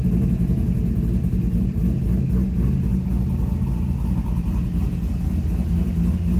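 1999 Chevrolet Corvette C5's 5.7 L LS1 V8, fitted with a new cam, idling steadily through its quad-tip exhaust.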